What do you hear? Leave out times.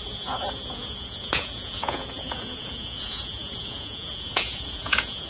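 Steady high-pitched chorus of insects, with about four sharp clicks scattered through it.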